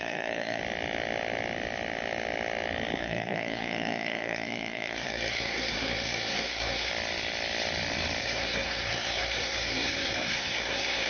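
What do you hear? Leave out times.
Welding arc on aluminum, burning as a continuous steady buzz while a bead is laid down.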